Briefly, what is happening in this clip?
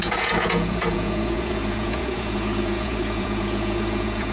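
An engine running steadily.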